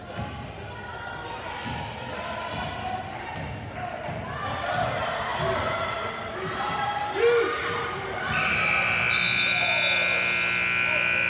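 Basketball being dribbled on a hardwood gym floor amid crowd chatter. About eight seconds in, a gym scoreboard buzzer starts a long, steady tone.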